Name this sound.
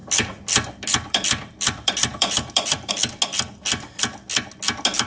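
ratchet wrench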